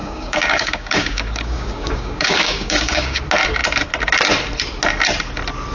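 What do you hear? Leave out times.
Hand ratchet clicking in quick runs of strokes as it tightens the 10 mm bolts holding a motorcycle's license plate frame from behind the rear fender.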